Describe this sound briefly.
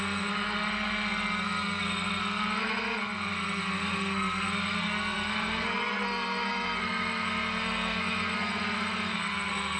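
DJI Phantom 1 quadcopter's electric motors and propellers whirring steadily, picked up loud and close by the camera mounted on the drone. The pitch rises and dips a little as the motors change speed to hold the drone in flight.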